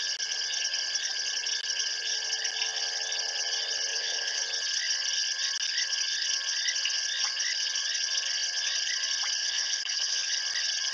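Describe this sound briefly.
Dense night chorus of insects and frogs calling from the bush around a waterhole. It is a steady, shrill trilling with many overlapping short chirps repeating throughout.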